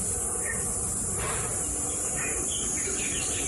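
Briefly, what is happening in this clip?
Steady high-pitched chorus of insects, even and unbroken.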